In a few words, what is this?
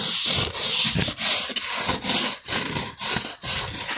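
cardboard scratching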